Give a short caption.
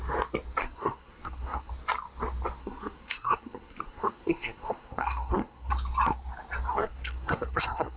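A person biting and chewing hard ice close to clip-on microphones: a dense, continuous run of sharp crunches and cracks.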